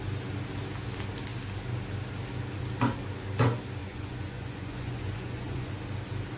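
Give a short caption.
Chopped onions frying in hot oil in a pan, sizzling steadily.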